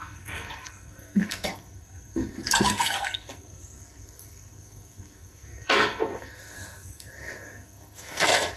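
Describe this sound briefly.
Milk poured from a mug into an empty saucepan.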